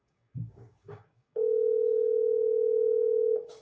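US ringback tone of an outgoing call heard through a smartphone's speakerphone: one steady ring lasting about two seconds, starting about one and a half seconds in. It is the sign that the number is ringing at the other end and has not yet been answered. A couple of short soft sounds come just before it.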